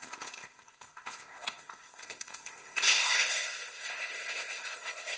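Plastic bag crinkling, then from about three seconds in dried kidney beans pouring out of the bag into a glass canister: a sudden dense rattle that gradually tapers off.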